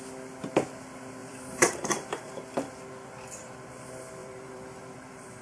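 A few sharp knocks and taps on a wooden workbench, a pair about half a second in and a quick cluster around one and a half to two and a half seconds in, as a glue bottle is set down and wooden jig parts are handled. A steady hum runs underneath.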